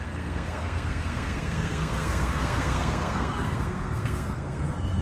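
Road traffic going past: a steady rush and rumble of vehicles that swells as one goes by around the middle.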